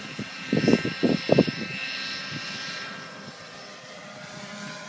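Stingray collective-pitch 3D quadcopter in flight, its rotors and drive giving a steady high whine made of several tones, fading a little as it flies farther away. A few loud low thuds come through about a second in.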